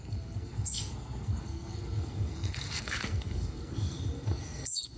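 Baby otter giving short high-pitched chirps that fall in pitch: a faint one about a second in and louder ones near the end, over low rubbing noise from the otter being handled against the microphone.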